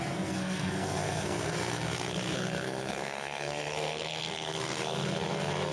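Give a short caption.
Supermoto racing motorcycles at speed, engines revving and changing gear so the pitch rises and falls again and again, several bikes overlapping. A steady low drone runs underneath.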